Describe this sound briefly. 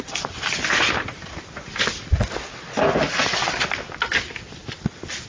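Handling noise.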